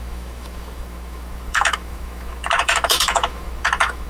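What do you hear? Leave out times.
Typing on a computer keyboard: a few scattered key clicks.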